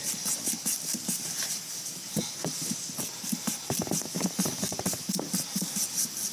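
Blade being worked through a pumpkin's rind: a fast, irregular run of sharp clicks and knocks as it stabs and saws into the shell.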